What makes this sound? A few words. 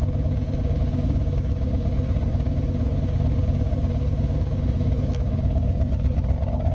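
car exhaust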